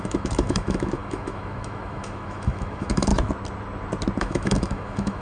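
Typing on a computer keyboard: irregular runs of key clicks in short bursts, with a few louder keystrokes about two thirds of the way in. A faint steady low hum runs underneath.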